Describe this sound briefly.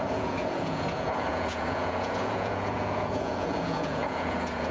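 Heavy truck engine running under way, heard from inside the cab, its pitch shifting in steps several times.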